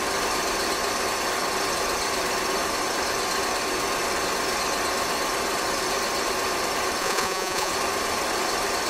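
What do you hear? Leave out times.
Steady mechanical whirr with hiss and hum that does not change while the steam train passes: the running noise of a projector during a silent-film transfer, not sound from the locomotive.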